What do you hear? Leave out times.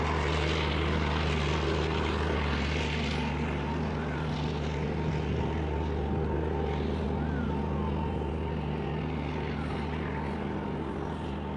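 The 11,714 TEU container ship YM TOGETHER passing close under way.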